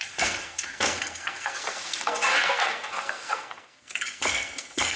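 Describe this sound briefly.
Traditional Tai wooden treadle loom being worked.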